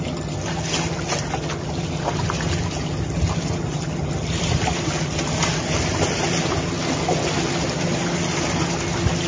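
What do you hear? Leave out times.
Steady low drone of a boat engine running out on the water, under the wash of waves against breakwater rocks and wind.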